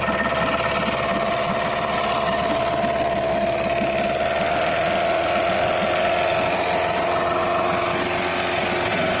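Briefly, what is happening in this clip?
Yamaha 6 hp two-stroke outboard running steadily in a test drum of water, its propeller churning the water. A thin cooling-water stream is coming from the tell-tale, so the water pump is pumping.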